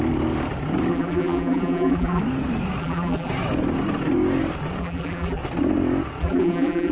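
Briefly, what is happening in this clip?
Motocross bike engines revving up and down as they race, their pitch rising and falling again and again, with short throttle blips between longer pulls.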